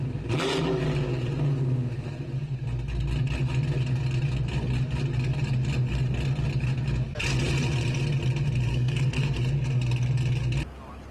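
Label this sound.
car engine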